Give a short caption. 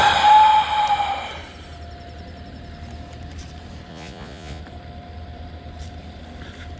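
Bow-mounted electric trolling motor running with a thin steady whine over a low rumble.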